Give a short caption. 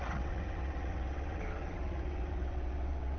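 Komatsu PC10-6 mini excavator's diesel engine running steadily while the machine tracks and works its hydraulics, the engine note shifting and stepping with the load. A few short, sharp knocks stand out over the steady running.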